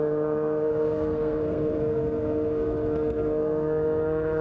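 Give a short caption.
Yamaha MT-09's inline three-cylinder engine breathing through a Yoshimura R55 slip-on exhaust, running on the road at a fairly steady pace.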